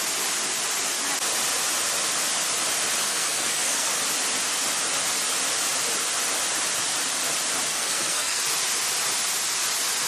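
A waterfall rushing steadily as its water drops about 30 metres into a pool: an even, hissing roar of falling water that does not change.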